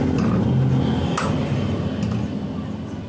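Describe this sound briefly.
Homemade welded steel self-closing door latch worked by hand: metal clacks as the handle is pulled and the round steel bolt slides in its keeper.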